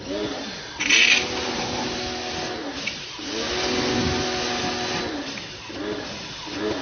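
DYLECT Ultra Flow Plus 1900 W electric pressure washer's motor starting up and running in spells. It spins up, runs steadily and winds down twice, then gives two short blips near the end. A brief loud hiss of spray comes about half a second in.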